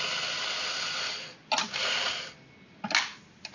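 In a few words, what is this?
coffee grinder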